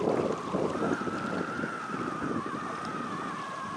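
Wind buffeting the microphone in gusts, strongest in the first second, over a thin steady whine that wavers and slowly falls in pitch.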